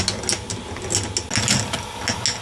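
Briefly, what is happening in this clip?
K'nex ball machine running: plastic balls clicking and rattling along plastic tracks and parts.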